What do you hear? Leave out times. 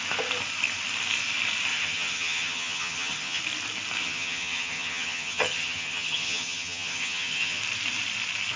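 Two whole tilapia shallow-frying in a little oil on a nonstick tawa: a steady sizzle with fine crackling of spitting oil and a few sharp ticks.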